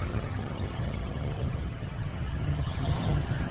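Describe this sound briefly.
Small sea waves breaking and washing up a sand and shell beach.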